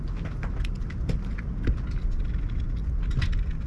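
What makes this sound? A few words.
hand tools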